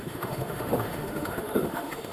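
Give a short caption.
Scuba regulator breathing underwater.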